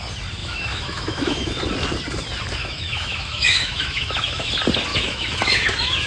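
A flock of free-range village chickens clucking, with many short high-pitched calls that grow denser from about halfway through and a brief burst of noise a little past the middle.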